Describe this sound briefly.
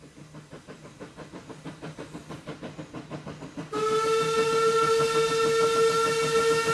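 Queensland Railways C17-class 4-8-0 steam locomotive working a train up a curve, its exhaust beats growing louder as it approaches.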